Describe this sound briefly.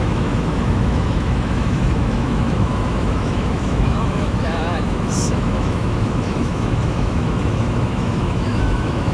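Steady low road and engine noise of a car travelling at highway speed, heard from inside the cabin.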